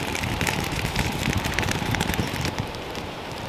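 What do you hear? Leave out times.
Freshly lit campfire of split oak kindling crackling with many sharp pops and snaps.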